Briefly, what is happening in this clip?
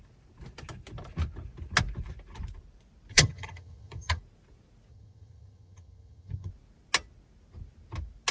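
Cables and plastic wiring connectors being handled behind a car's dashboard: several sharp clicks and light knocks at irregular intervals.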